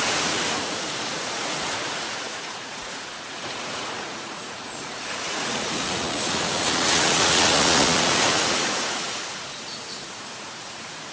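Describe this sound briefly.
Ocean waves washing in.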